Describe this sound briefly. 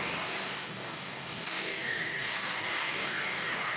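CNC metal-spinning lathe forming a 1/8-inch aluminum blank over a mandrel with a roller tool: steady machine noise.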